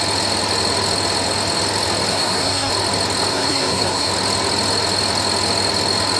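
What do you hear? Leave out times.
Bara (urad-dal fritters) deep-frying in hot oil in a kadai over a gas burner: a steady sizzle over a steady hum.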